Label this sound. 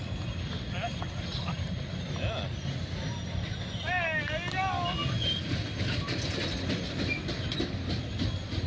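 carnival ride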